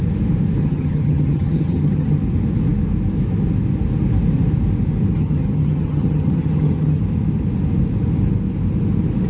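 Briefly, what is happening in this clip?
Steady low rumble of an Airbus A320-214's cabin heard from a window seat behind the wing: the engines at reduced power and the rush of air over the fuselage during the descent to land.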